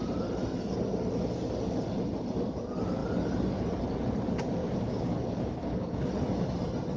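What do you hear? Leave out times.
Touchless car wash air dryer blowers running: a steady, loud rush of air heard from inside the car cabin, blowing the water off the windshield.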